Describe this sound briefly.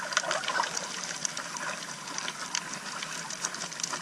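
Water moving around a camera held underwater: a muffled, steady gurgling and sloshing dotted with many small clicks.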